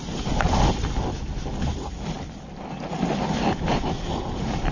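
Rice plants rustling and brushing against the microphone, with a low rumble throughout and a few faint clicks.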